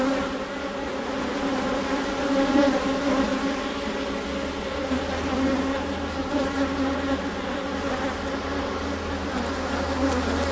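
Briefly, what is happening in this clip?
A swarm of agitated honeybees buzzing around an open hive, a steady many-voiced hum.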